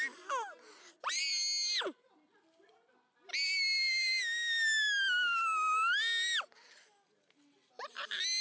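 A young girl's high-pitched squeals, four in a row: the longest lasts about three seconds, dipping in pitch and rising again at the end.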